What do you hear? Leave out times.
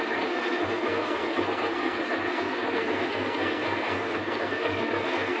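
Coffee cherry pulping machine running steadily, a constant mechanical hum as the cherries are milled to strip off the skins.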